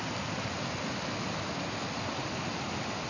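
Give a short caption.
Flooded river rushing steadily over a washed-out dirt road.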